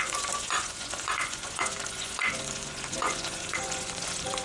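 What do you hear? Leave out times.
Butter and sliced garlic sizzling in an enamelled cast-iron pot while a wooden spoon stirs, clacking against the pot many times.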